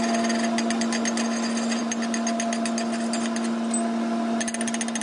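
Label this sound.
wire brush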